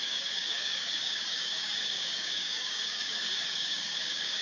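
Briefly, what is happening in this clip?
Steady, high-pitched insect chorus: an unbroken drone with no rise or fall.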